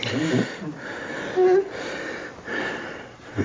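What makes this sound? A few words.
breathing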